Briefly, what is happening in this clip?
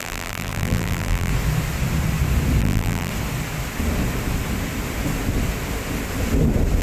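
Heavy tropical rain pouring steadily onto the road and the shop's surroundings.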